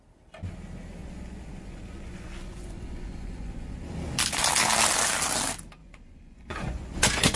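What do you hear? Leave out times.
A car tyre slowly rolling over and crushing brittle objects.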